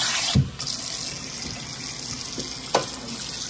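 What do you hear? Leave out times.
Cold water from a kitchen sink sprayer running over cooked pasta and broccoli in a stainless steel colander, rinsing them to stop the cooking.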